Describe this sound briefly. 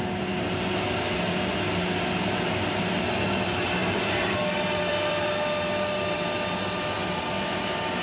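Four-spindle CNC router running, its spindles whining steadily as the bits cut into a wooden panel, over the rush of air in the dust-extraction hoses.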